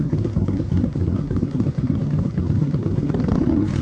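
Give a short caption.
Harley-Davidson 120R V-twin (120 cubic inch) running through a Feuling triple-stepped 2-into-1 exhaust.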